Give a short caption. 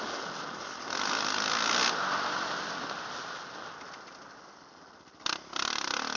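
Yamaha motocross bike's engine running hard on the throttle, revving up and down as the rider shifts gears. Heard from a helmet-mounted camera.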